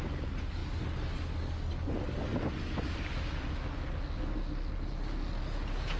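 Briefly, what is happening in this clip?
A fishing boat's engine drones steadily as the boat runs trolling with lines out, with wind buffeting the microphone.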